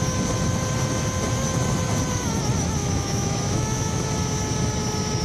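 Electric motor and 6040 propeller of a Reptile S800 Sky Shadow flying wing, a T-Motor F80 Pro brushless motor, running with a steady hum. Its pitch drops about three seconds in as the throttle eases and rises again near the end. A steady high whine and heavy wind rush run along with it.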